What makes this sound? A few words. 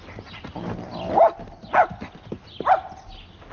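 animal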